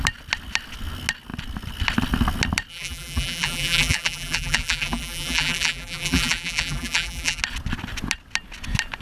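Mountain bike rolling down a rough dirt trail: sharp clicks and clacks at irregular intervals from the frame and drivetrain as it jolts over roots and bumps, over a low rumble of the tyres on dirt that comes and goes.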